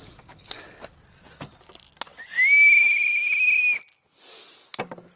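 A high-pitched whistle blown once, a single steady tone lasting about a second and a half, rising briefly as it starts. A few faint clicks come before it.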